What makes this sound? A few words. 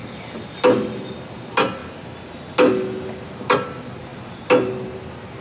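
clock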